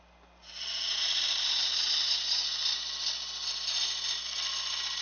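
Negative rake scraper cutting into spalted wood spinning on a lathe, a steady scraping noise as shavings come off. It starts about a second in and stops just before the end, over the faint hum of the lathe.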